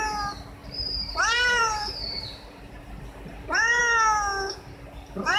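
A domestic cat meowing repeatedly: four drawn-out meows about two seconds apart, each rising and then falling in pitch, the last starting near the end.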